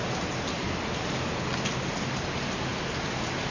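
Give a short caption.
Steady hiss of heavy rain.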